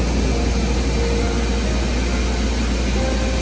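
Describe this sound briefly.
A vehicle engine running steadily: a continuous low rumble.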